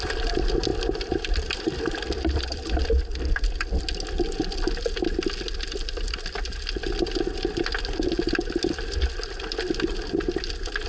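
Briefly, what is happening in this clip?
Muffled underwater sound of moving water: an irregular surging and gurgling with a deep rumble, sprinkled with faint scattered clicks.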